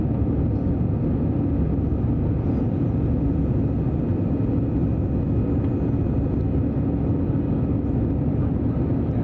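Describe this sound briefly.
Airbus A320 cabin noise in the climb after takeoff, heard from a window seat over the wing: the jet engines running at climb power under a steady rush of airflow, with a constant low hum.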